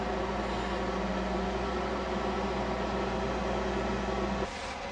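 Flatbed truck's engine running at a steady idle, a low even rumble that cuts off near the end.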